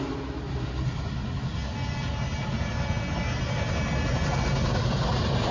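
Union Pacific Big Boy 4014, a 4-8-8-4 articulated steam locomotive, rolling nearer and past with its train, a low rumble growing louder toward the end; its steam whistle stops right at the start.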